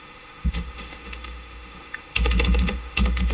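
Typing on a computer keyboard: a few scattered keystrokes about half a second in, then a quicker run of key presses from about halfway through.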